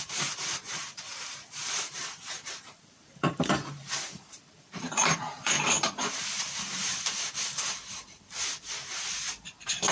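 Cloth rubbing and wiping over a wooden workbench, with a few sharp metallic knocks and clinks as a steel flat bar is handled and set on the bench: one about a third of the way in, two close together around the middle, and more at the very end.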